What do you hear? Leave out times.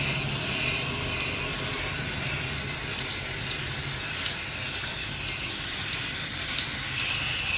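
Steady hissing spray with a low motor hum underneath.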